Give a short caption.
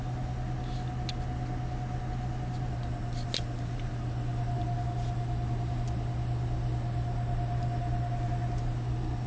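Steady low electrical hum of a refrigerated food vending machine's cooling unit.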